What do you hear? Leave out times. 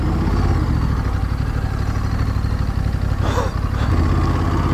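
Motorcycle engine running under way, its pitch rising and dipping slightly with speed changes.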